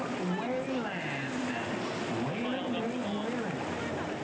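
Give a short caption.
Two-stroke jet ski (personal watercraft) engines racing on open water, their pitch rising and falling as the riders throttle through a buoy turn, over background voices.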